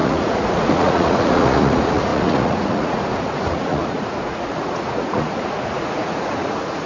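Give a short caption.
Sea surf washing over and around coastal rocks.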